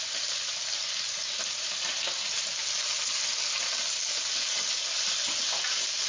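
Shallots sizzling in a skillet of olive oil, butter, white wine and lemon juice: a soft, steady sizzle with a few small crackles.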